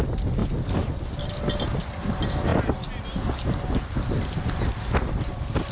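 Strong wind buffeting the camera microphone: a loud, continuous, uneven low rumble.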